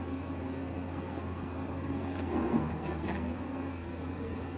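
An engine running steadily, a constant low hum with a steady drone above it, with faint voices in the background.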